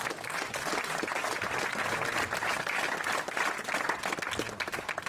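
An audience applauding with steady clapping, which thins out and stops near the end.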